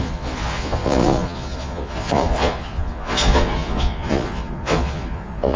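Cardboard gift-box packaging being picked up and moved aside: a few soft knocks and rustles, the loudest near the end.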